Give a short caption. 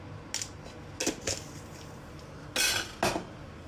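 A metal spoon clinking against a cooking pot while stirring thick boiled dried-pea ragda: about six short knocks.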